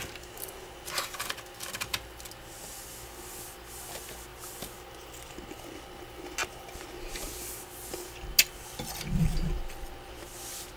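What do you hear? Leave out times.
Plastic scraper chipping and scraping built-up frost off the inside of a freezer.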